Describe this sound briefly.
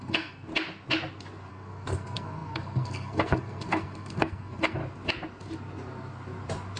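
Kitchen knife cutting carrots on a cutting board.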